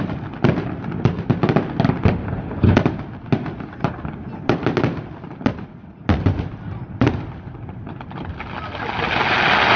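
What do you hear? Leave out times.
Fireworks display.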